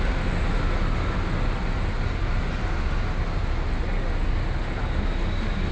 Zhongli, Taiwan - Square in front of the station
Square in front of the station, Sony PCM D50 + Soundman OKM II